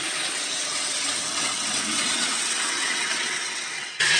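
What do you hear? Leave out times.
Wind-up clockwork motor of a Capsule Plarail E1 Series Max toy train whirring as the train runs along plastic track.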